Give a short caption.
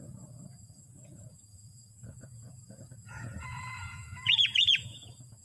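Sooty-headed bulbul calling.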